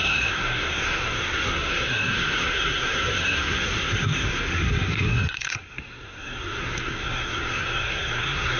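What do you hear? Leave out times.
Steady noise of a propeller plane's engine and the airflow through its open jump door, heard from inside the cabin.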